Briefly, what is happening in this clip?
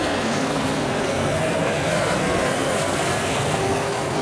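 Dirt late model sedan race cars' V8 engines running hard at racing speed, several engines overlapping, with pitches that waver up and down as the cars come off and on the throttle.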